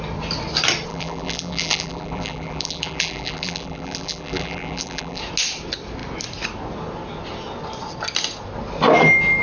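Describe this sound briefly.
Scattered light clicks and clinks of small objects being handled.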